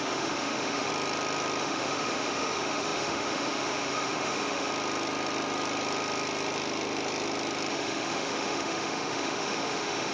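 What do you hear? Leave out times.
Poxurio 6000 W dual-fuel inverter generator, fed from a propane tank, started for the first time.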